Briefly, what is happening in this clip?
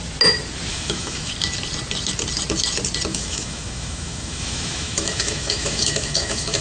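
Plastic spoon gently stirring water in small glass bowls: faint scraping and light ticking.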